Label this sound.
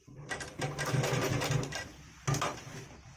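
sewing machine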